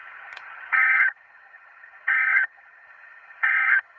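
NOAA Weather Radio EAS end-of-message signal: three short bursts of SAME data tones, evenly spaced about 1.3 s apart, marking the end of the warning broadcast. A faint steady radio hiss lies between the bursts.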